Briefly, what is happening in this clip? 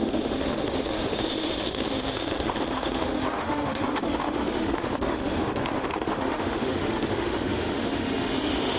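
Steady running noise of a motorcycle being ridden through city traffic: the bike's engine and the traffic around it, with no break.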